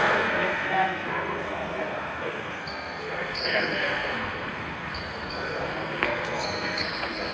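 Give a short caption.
Live basketball play on an indoor court.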